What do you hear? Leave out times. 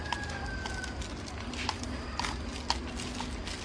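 Metal spoon clinking and scraping against a glass bowl in scattered light taps as chopped scallions are spooned out, over a low steady hum.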